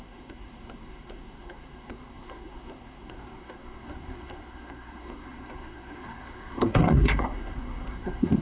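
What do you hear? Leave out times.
Even ticking of the stopped Skoda Fabia's hazard-light flasher after a crash.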